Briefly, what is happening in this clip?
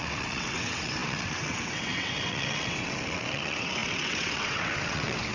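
Steady city road traffic: cars and motorbikes passing, with a few short horn toots.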